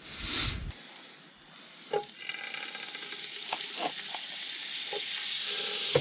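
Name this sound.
frying pan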